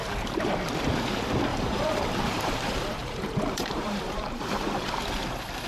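Steady rush of river water mixed with wind on the microphone, with a sharp click about three and a half seconds in.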